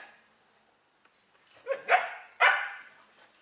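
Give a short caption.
A dog barking.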